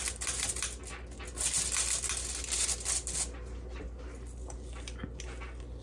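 Quick crinkly rustling and scratchy clicks from hands handling things at the kitchen counter, lasting about three and a half seconds and then dying down to faint room noise.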